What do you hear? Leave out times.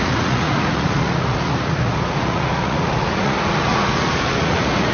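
City road traffic going by: a steady mix of engine rumble and tyre noise from passing cars and heavier vehicles.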